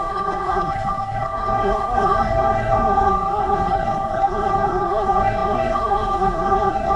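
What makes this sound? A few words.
siren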